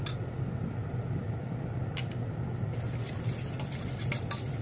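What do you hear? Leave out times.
Chopped onions sizzling in hot oil in an enamel pot while a spoon stirs, clinking and scraping against the pot.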